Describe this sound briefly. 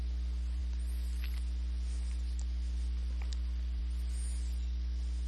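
Steady low electrical mains hum with a couple of fainter higher hum tones over it, and a few faint clicks along the way.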